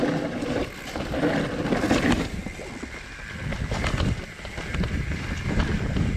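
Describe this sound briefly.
YT Capra enduro mountain bike ridden fast down a rough dirt trail: a continuous rumble and rattle of tyres and frame over roots and ground, with wind buffeting the action-camera microphone.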